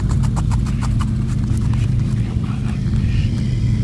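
Rapid, irregular clicking of plastic threads as a PVC adapter is turned by hand into the poly water tank's outlet fitting, dying away after about two and a half seconds, over a steady low hum.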